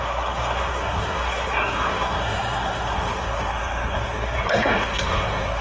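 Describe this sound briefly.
Bucyrus dragline excavator's engine running steadily.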